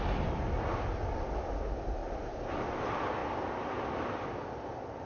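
Deep, steady rumble of a tram running past, fading near the end.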